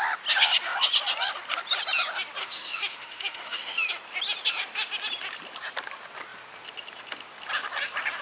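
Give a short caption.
A flock of black-headed gulls calling as they squabble over food on the water.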